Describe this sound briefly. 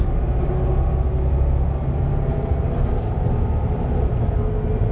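A Volvo B7TL double-decker bus's diesel engine and drivetrain running steadily under way, heard from the upper deck. Under the low rumble, several whining tones drift up and down in pitch.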